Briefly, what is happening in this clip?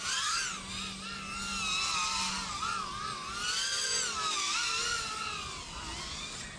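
Small FPV racing quadcopter's brushless motors whining, the pitch sweeping up and down with each punch and chop of throttle.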